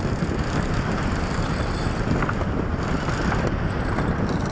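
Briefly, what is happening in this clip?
Wind buffeting the microphone in a steady, heavy low rumble, over the rush of open sea around a sailing yacht.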